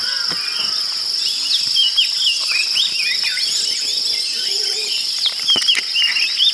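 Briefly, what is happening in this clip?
Dawn chorus: many birds chirping and whistling over a steady high insect drone.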